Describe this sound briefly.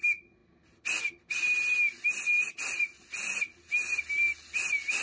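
Steam whistle blown in a string of about ten short blasts on one high, slightly wavering note, over the hiss of a small live-steam boiler.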